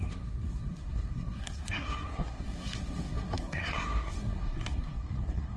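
A stray cat meowing four times, about two seconds apart, each call short and dropping slightly in pitch, as it comes up to be stroked.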